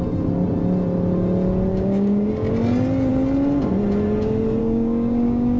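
2018 Audi RS3's turbocharged five-cylinder engine, on a Unitronic stage 2 tune, pulling hard under full throttle, heard from inside the cabin. The engine note climbs steadily, drops sharply at an upshift about three and a half seconds in, then climbs again.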